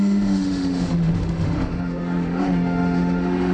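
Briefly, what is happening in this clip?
Toyota MR2 race car's four-cylinder engine running hard through a lap.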